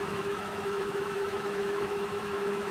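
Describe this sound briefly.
Electric-motor-driven pipe-rolling machine running steadily with a constant hum, its belt, gears and rollers turning as a steel pipe is fed through and bent into a curve.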